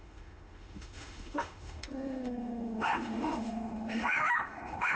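Small dogs growling and barking: a steady low growl starts about two seconds in, and from about three seconds short sharp barks break over it, several in quick succession near the end.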